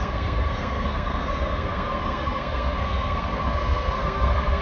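Diesel locomotive approaching from a distance: a steady low engine rumble with a steady high-pitched whine over it, growing a little louder near the end.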